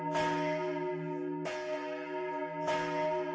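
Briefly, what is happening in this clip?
Large church bell swung in full (a distesa) by a rope from the belfry.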